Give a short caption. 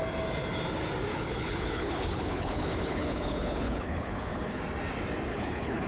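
Jet airliners passing low overhead on landing approach: a steady engine roar with faint whining tones.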